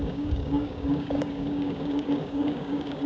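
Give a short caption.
Battery-operated athletic field-marking robot driving and spraying a paint line: a steady mid-pitched hum from its drive motors and paint pump, lightly pulsing, over an uneven low rumble.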